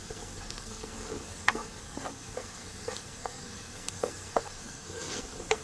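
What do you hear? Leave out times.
Sliced onions frying in oil in a steel wok: a steady sizzle, with irregular knocks and scrapes of a spoon stirring them against the pan.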